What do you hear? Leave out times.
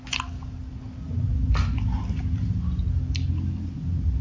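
Close-miked eating of spicy instant noodles: wet chewing with scattered sharp clicks and smacks over a steady low hum.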